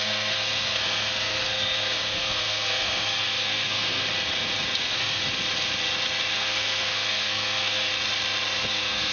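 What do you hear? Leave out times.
Bad Boy mower's engine running steadily under load, driving a front-mounted Bercomac 66-inch snow blower that is churning through deep snow and throwing it out the chute.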